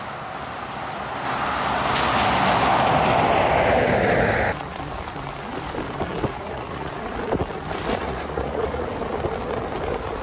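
A 2020 Toyota 4Runner approaching and passing close on a wet paved road: its tyre and engine noise swells to a peak about three and a half seconds in, falling in pitch as it goes by. About a second later the sound cuts to the steadier tyre, road and wind noise of the moving vehicle, heard from its hood-mounted camera.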